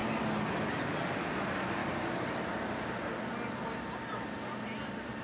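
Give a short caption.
Busy city street ambience: many people talking indistinctly, over a steady hum of traffic and idling vehicles.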